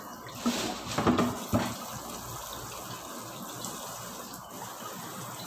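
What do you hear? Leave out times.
Kitchen tap running steadily into the sink while a fish is rinsed and handled under the stream.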